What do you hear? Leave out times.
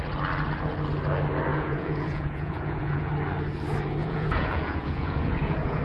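A boat's engine idling, a steady low hum.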